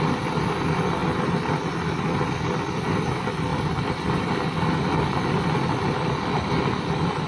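Gas cartridge blowtorch burning with a steady, unbroken rushing hiss of the flame.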